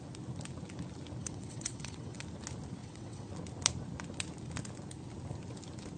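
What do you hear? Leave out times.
Firewood burning in a stove's open firebox: faint crackling with scattered sharp pops, a few of them louder, over a low steady rumble.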